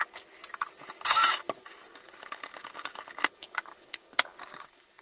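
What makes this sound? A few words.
electric screwdriver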